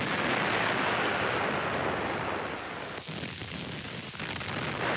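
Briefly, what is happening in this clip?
Dense, noisy roar of aircraft engines from a 1940s newsreel soundtrack.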